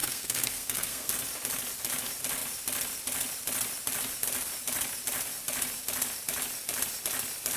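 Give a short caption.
A motor-driven Lego Technic robot hopping on a desk.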